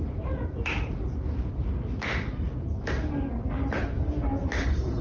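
Finger knuckles cracking as they are pulled one at a time during a hand massage: seven sharp pops at an even pace, a little under one a second, the third the loudest.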